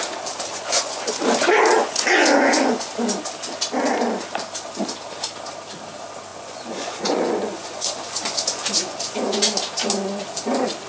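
Shetland sheepdog puppies vocalising in several short calls, a cluster about one and a half seconds in, more near the middle and again near the end, with claws clicking and pattering on a wooden floor.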